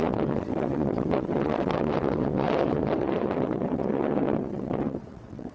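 Wind buffeting the camera's microphone in loud, gusting rumbles that ease off briefly near the end.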